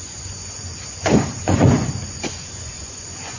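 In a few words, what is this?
fruit bunches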